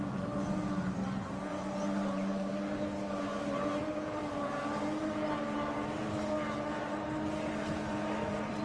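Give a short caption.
850cc-class racing boat outboard engines running at full throttle: a loud, steady high drone whose pitch wavers slightly.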